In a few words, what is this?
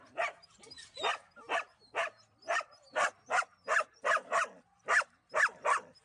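dog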